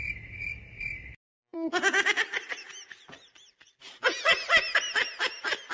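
A high-pitched chirping, pulsing about twice a second, cuts off about one and a half seconds in. After a brief gap come two bouts of rapid, high-pitched laughter.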